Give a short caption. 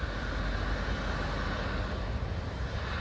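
Jet engines of a Saudia Boeing 777 rolling along the runway past the fence: a steady rush with a whine that swells as it draws level and passes.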